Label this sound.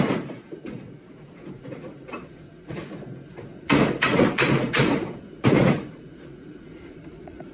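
brake rotor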